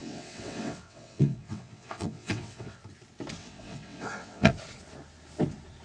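Irregular knocks and thumps from someone moving through a lorry's living area into the cab with a handheld camera: footsteps on the floor and bumps from handling the camera. The loudest knock comes about four and a half seconds in.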